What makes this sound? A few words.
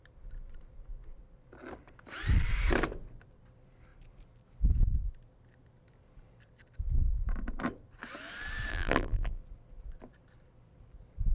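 cordless drill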